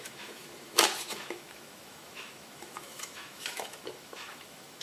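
Small plastic parts of a Kinder Surprise drawing-pen toy being handled and clicked together: a few sharp clicks, the loudest about a second in, with fainter taps between.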